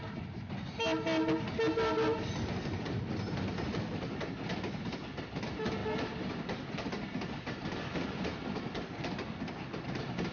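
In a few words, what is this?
train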